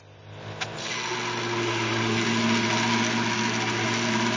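Electric blender grinding boiled chana dal in a glass jar. After a click at the start, the motor comes up to speed over the first second or so and then runs steadily.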